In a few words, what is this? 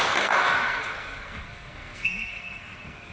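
clapping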